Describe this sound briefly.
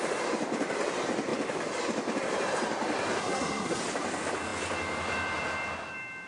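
Passenger train horns blowing for a grade crossing.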